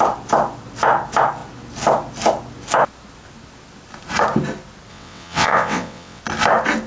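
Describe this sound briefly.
Kitchen prep sounds.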